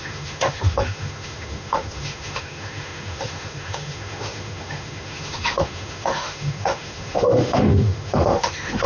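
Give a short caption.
A spatula scooping simmering tomato braising sauce over small scad in a wok, with scattered clicks and scrapes against the pan over the faint steady sizzle of the sauce.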